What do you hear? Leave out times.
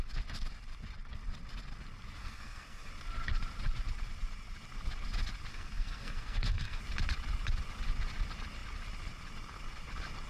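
Mountain bike rolling fast down a rough gravel trail: tyres rumbling over loose stones with repeated sharp knocks and rattles from the bike over bumps, and wind buffeting the microphone.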